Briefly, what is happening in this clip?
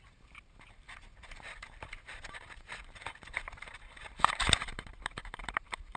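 Moving bicycle and its mounted camera rattling over a bumpy paved path.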